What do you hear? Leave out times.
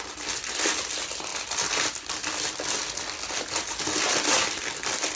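Thin clear plastic wrapper crinkling continuously as it is worked in the hands around a small plastic action figure.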